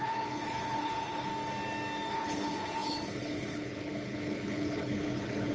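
Holztek HT-R4F CNC nesting router machinery running with a steady whirring hum and a high whine. The high whine cuts off about halfway through while the hum carries on.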